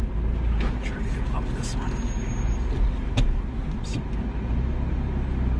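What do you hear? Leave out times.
2021 Ford Bronco engine running at low crawling speed, a steady low rumble, with scattered knocks as the truck climbs over rock.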